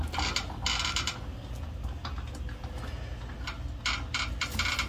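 Light metallic clicking and ticking from lug nuts being threaded by hand onto the wheel studs as a front wheel is refitted to the hub. It comes in two bursts, one about half a second in and one near the end, with scattered clicks between.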